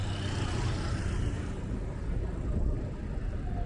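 Steady low rumble of city street traffic with a constant low hum underneath.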